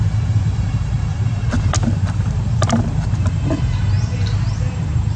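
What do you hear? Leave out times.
A plastic water bottle crackling and clicking as a macaque handles it and works at its cap.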